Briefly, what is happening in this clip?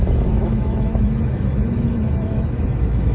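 1979 Chevrolet Caprice engine idling steadily, heard from inside the cabin.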